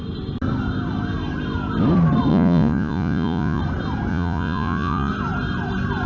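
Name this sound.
siren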